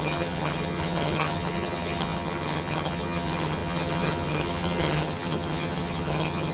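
An engine running steadily at low revs, a constant low hum.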